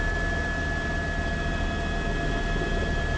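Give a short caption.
Steady hum and hiss with a constant high-pitched whine, unchanging throughout.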